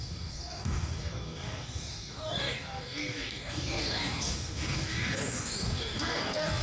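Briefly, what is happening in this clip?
Basketball game sounds in a gymnasium: a basketball bouncing on the hardwood court amid the indistinct voices of players and spectators.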